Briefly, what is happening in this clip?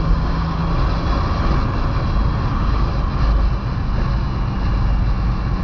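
Motorcycle engine running at road speed under a steady rush of wind noise.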